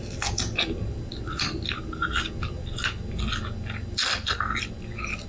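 Close-up chewing and biting of mango slices with bagoong: a string of crisp, wet crunches, the loudest about four seconds in.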